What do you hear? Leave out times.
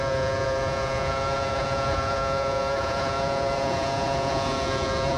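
Kart-cross's motorcycle engine running at high, nearly steady revs on a hillclimb run, heard from onboard.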